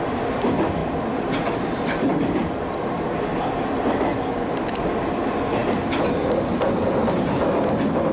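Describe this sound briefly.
A 185 series electric train running along the line, heard from inside the driver's cab: steady running noise from the motors and wheels on the rails. Scattered clicks come from the wheels passing over rail joints.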